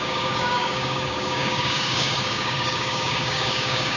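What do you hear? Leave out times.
Air-fed gravity-feed paint spray gun hissing as it sprays paint in passes.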